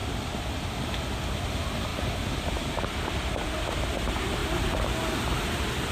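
Steady outdoor background hiss, with a few faint light clicks and brief faint distant voices in the second half; no distinct loud event.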